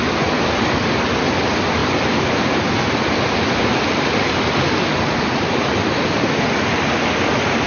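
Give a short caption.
Floodwater rushing across a highway and pouring over the edge of the road: a loud, steady rushing of water with no break.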